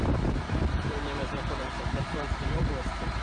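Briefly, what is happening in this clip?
John Deere 8320R tractor's six-cylinder diesel engine idling steadily, with voices talking over it.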